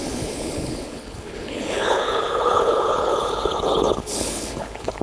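A person sipping and slurping a drink from a thermos cup close to the microphone for about two seconds, then a short breath out. There are a few small clicks, and a sudden louder noise right at the end.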